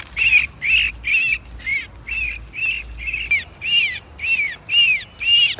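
Common myna giving harsh, rasping distress squawks in a steady run, nearly three a second, as it is held in the hand after being trapped. A brief low thump comes near the end.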